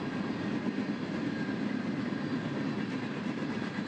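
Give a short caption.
A freight train's cars rolling past at speed: steel wheels running on the rails make a steady, loud noise.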